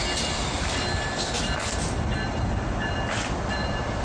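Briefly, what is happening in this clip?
Amtrak Acela passenger cars rolling past at low speed: a steady rumble of steel wheels on rail, with faint high whining tones and a few sharp clicks.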